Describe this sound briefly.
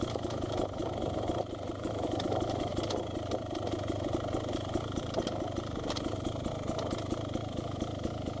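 2019 Beta Xtrainer two-stroke dirt bike engine running under way, its note rising and falling with the throttle.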